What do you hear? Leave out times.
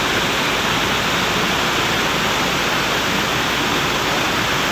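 Fast-flowing mountain stream and waterfall rushing over boulders, a steady roar of white water.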